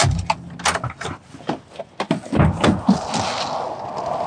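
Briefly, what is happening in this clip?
A run of short, irregular knocks and rustles as someone moves about inside a van's cab.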